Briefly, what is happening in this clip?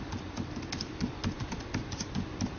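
Typing on a computer keyboard: irregular keystroke clicks.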